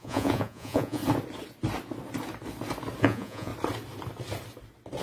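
Rustling and handling of a folded fabric utility tote as it is opened up, with a sharper knock about one and a half seconds in and another a second and a half later.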